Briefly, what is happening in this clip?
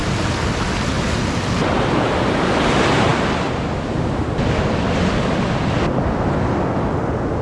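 Ocean surf breaking and washing up the beach, with wind buffeting the microphone.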